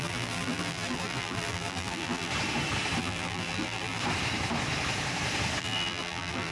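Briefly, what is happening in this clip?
HVLP paint spray gun hissing steadily as compressed air atomises paint onto a car bumper, with a few faint clicks.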